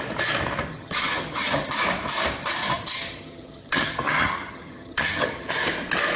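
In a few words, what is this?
ratchet wrench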